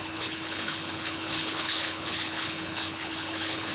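Broom sweeping a concrete shop floor: repeated scraping strokes, about two a second, over a steady hum.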